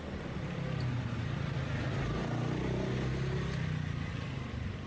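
A motor vehicle passing by: its engine sound swells, is loudest around the middle, and fades away.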